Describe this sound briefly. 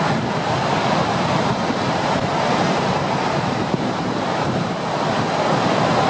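Heavy surf breaking and washing in a strong wind: a continuous rushing noise.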